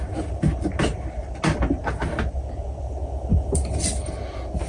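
A scattering of light clicks and knocks, about eight in all, from tools and parts being handled at a workbench, over a faint steady low hum.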